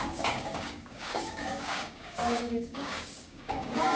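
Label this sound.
speech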